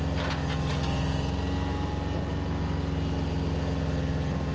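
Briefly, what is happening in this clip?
Avant CH100 hydraulic wood chipper running off an Avant 635 compact loader's diesel engine, a steady hum throughout, with short bursts of chipping noise several times as branches are fed in and cut.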